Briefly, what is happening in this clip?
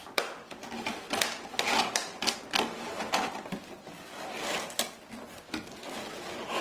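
Cardboard box and a clear plastic packing tray wrapped in bubble wrap being handled and slid out of the box: rustling and scraping with many sharp clicks and crinkles.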